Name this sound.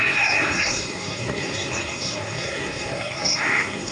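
rooster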